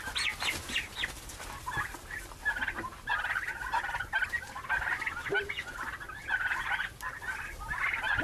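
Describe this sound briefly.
A flock of chickens clucking, many short overlapping calls going on steadily.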